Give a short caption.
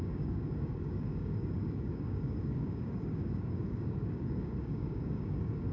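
Cabin noise of an Airbus A220-300 climbing out at takeoff power, heard from a seat behind the wing.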